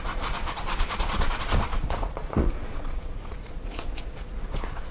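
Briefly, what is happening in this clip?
Acetone-dampened cotton rubbed briskly over a vintage Louis Vuitton wallet's peeling interior lining, dissolving the deteriorated coating.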